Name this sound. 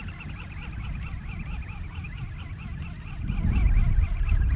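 fishing reel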